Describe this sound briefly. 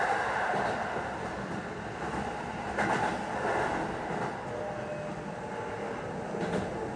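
Sanyo Electric Railway commuter train running, heard from inside the front car.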